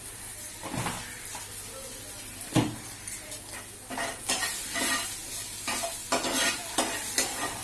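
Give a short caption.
Chopped garlic and green chillies sizzling in hot oil in a nonstick frying pan, with a spatula stirring and scraping against the pan in quick, irregular strokes.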